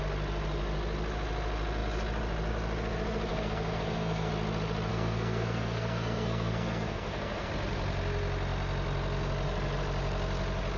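Cat 262 skid steer's turbo diesel engine running steadily while the machine moves over brush. About halfway through the engine note dips briefly and changes pitch, then steadies again.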